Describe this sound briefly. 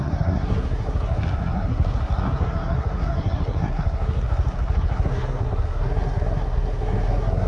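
KTM Duke 690's single-cylinder engine running steadily while riding.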